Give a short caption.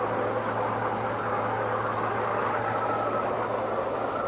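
Waterjet cutting head of a Techni Intec 612 running at up to 66,000 psi: a loud, steady jet noise as it cuts a plate at the water surface of the catcher tank, over a steady low hum.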